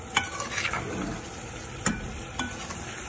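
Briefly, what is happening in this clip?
Chicken and tomatoes sizzling in an aluminium karahi while a spatula stirs and scrapes against the pan. The sizzle is steady.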